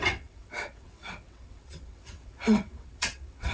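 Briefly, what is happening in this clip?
A man's nervous breathing as he braces himself to jump: quick gasps and breathy sighs in short separate bursts, with two brief grunts.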